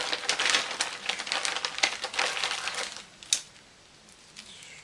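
Clear plastic packaging crinkling and rustling as paintbrushes in plastic sleeves are handled and unwrapped. It stops about three seconds in, and a single sharp click follows.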